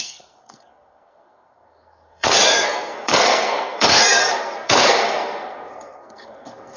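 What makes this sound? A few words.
pistol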